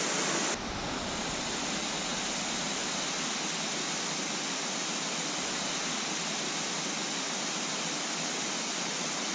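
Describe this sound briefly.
Waterfall cascading down rock ledges: a steady rush of falling water.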